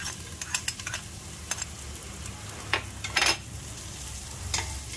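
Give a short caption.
Ginger and garlic sizzling in hot oil in a stainless steel pot, stirred with a slotted spatula that clicks and scrapes against the pot again and again.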